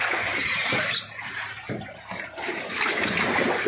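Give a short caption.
Water splashing and sloshing unevenly, rising and falling in loudness.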